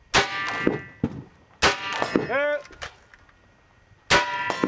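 Three rifle shots from an AK-pattern rifle, about a second and a half and then two and a half seconds apart, each followed by a ringing; after the second and third shots a ringing tone with a bending pitch comes back about half a second later, typical of a hit on a steel target at 100 yards.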